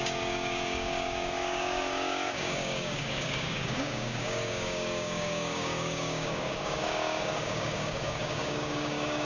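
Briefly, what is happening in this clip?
Holden VH Commodore race car engine heard from inside the cabin at full racing pace, its pitch climbing hard under acceleration and dropping sharply at gear changes and braking several times.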